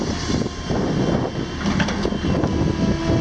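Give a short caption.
Case hydraulic excavator's diesel engine running steadily under load, with a hydraulic whine that comes and goes as the arm and bucket work. Dirt and rocks tumble from the bucket into a steel truck bed, with occasional sharp knocks.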